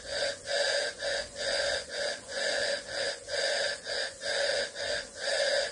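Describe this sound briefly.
Modified Jensen 20G model steam engine running on steam from a 4-inch MSM copper boiler.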